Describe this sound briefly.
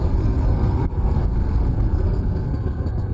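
Aprilia RS 125's two-stroke single-cylinder engine running under the rider, its revs rising and falling several times as the bike is ridden.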